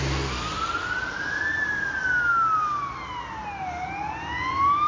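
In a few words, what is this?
siren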